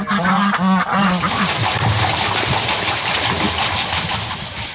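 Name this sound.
duck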